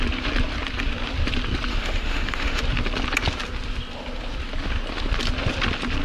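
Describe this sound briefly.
Mountain bike rolling over a dirt trail: a steady crackle of tyres on loose dirt and gravel, peppered with small clicks and rattles, over a low rumble.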